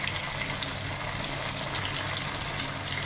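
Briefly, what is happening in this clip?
Oat-coated chicken pieces shallow-frying in hot oil in a pan: a steady sizzle and crackle of the oil.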